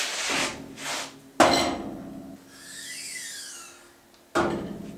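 Two quick whooshes, then two sharp metal clanks that each ring on, with a wavering metallic shimmer between them; the second clank cuts off abruptly.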